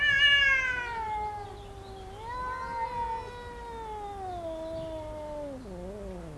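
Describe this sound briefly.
Two domestic cats yowling at each other in a territorial face-off: about five long, drawn-out, wavering yowls.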